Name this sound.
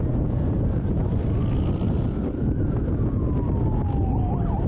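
police siren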